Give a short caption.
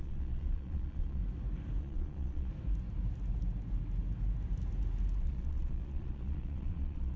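Steady low rumble of a car driving on a town road, engine and tyre noise heard from inside the cabin.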